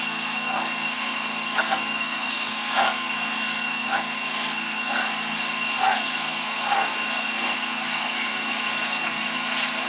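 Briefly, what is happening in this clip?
Pressure washer running steadily with a high whine, its water jet spattering unevenly as it strikes the car's body and wheel.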